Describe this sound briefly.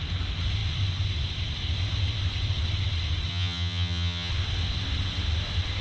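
A car's engine pulling hard at track speed.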